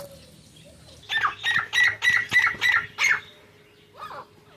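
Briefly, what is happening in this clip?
Backyard game bird calling.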